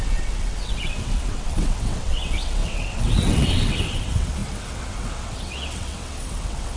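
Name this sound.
wild turkey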